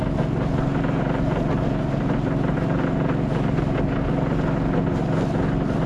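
Motorboat engine running at a steady pace, a continuous even drone with no change in speed.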